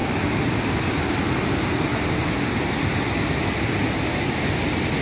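A waterfall rushing steadily: an even noise with no breaks, strongest in the low end.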